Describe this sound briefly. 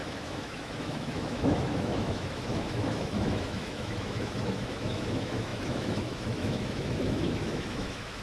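Thunderstorm.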